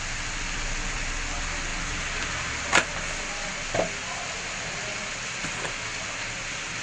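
Onion masala frying in oil in a frying pan, a steady sizzle, with a sharp click about two and a half seconds in and a softer knock a second later.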